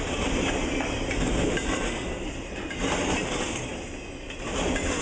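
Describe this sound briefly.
Freight train's loaded flatcars rolling past at close range: a steady rumble of wheels on rail with clicks as wheels cross rail joints, swelling and easing as the cars go by.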